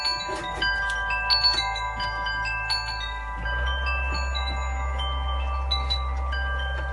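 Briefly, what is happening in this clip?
Wind chimes ringing in the breeze.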